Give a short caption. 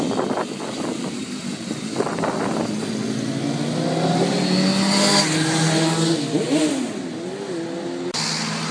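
A stream of motorcycles riding past, several engines overlapping, each revving up through the gears so the engine notes keep rising and falling.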